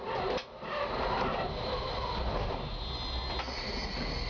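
Konstal 105Na tram standing at a stop, heard from the driver's cab. A dense mechanical whirring and rattling fills the first three seconds. A steady high electrical whine drops out at the start and returns near the end.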